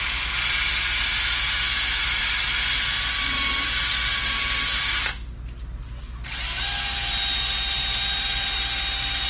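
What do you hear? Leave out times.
Cordless drill spinning a stiff drill brush against a cleaner-soaked fabric seat belt, a steady motor whine with scrubbing hiss.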